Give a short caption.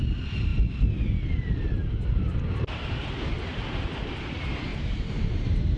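Lockheed F-35B's F135 jet engine and lift fan running in vertical-lift mode: a loud jet rumble with a high whine that falls in pitch.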